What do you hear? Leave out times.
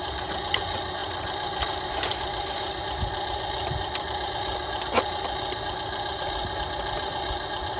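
A steady engine-like idling hum from a radio-controlled construction truck, with a few short knocks and clatter as the toy loader's bucket scrapes and dumps dirt into the truck bed.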